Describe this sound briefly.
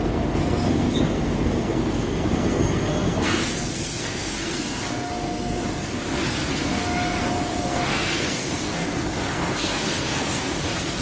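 Emmegi Diamant 7700 four-axis CNC machining centre running a job: steady machine noise with coolant spray hissing inside the enclosure and faint whistling tones coming and going.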